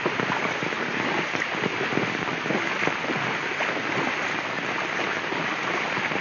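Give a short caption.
Heavy rain falling steadily onto flooded standing water, an even, unbroken hiss of drops hitting the water surface.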